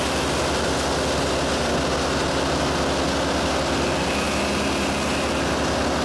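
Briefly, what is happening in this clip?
A heavy engine running steadily at a constant speed: a continuous, even drone with no revving.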